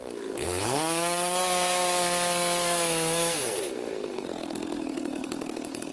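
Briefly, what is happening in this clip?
Farmertec Holzfforma G660 two-stroke chainsaw with a 36-inch bar cutting through a large dry hardwood log at full throttle, its pitch dipping briefly a few times under load.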